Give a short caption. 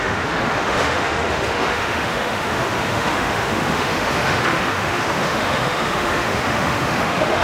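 Steady mechanical din of a car assembly line.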